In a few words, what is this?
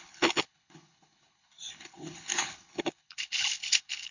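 plastic bag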